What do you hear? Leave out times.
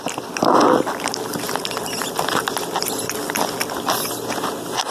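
Capuchin monkey handling and biting a toy right against the microphone: irregular clicks and crunches.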